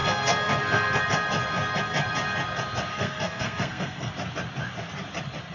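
Battery-powered toy train running on plastic track: a steady motor whir with the wheels clicking over the rail joints about five times a second, fading away over the last few seconds.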